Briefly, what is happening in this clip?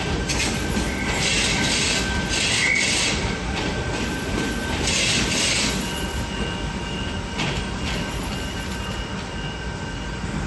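Tangara electric suburban train rolling over pointwork.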